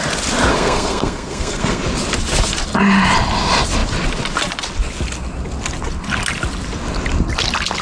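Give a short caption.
Water sloshing and splashing as a hooked small bream is played in to the bank, with scattered clicks of handling.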